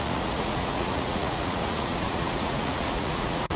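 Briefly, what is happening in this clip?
Tortum Waterfall in full flood, fed by the overflowing Tortum Lake after spring snowmelt and rain.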